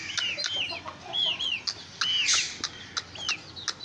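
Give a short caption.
Aseel chickens.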